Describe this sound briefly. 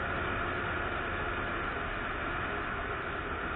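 Motorcycle engine running under way, with wind noise on the helmet-mounted microphone.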